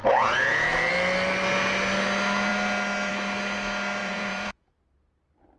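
Electric hand mixer starting with a rising whine as it spins up, then running steadily as its beaters mix an egg yolk into creamed butter in a glass bowl, and cutting off suddenly about four and a half seconds in.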